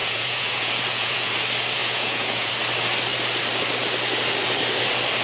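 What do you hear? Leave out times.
N-gauge model electric commuter train running along the track past the microphone.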